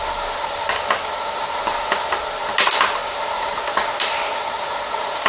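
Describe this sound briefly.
Plastic buttons on a Grundig CCD 5690 clock radio clicking as they are pressed.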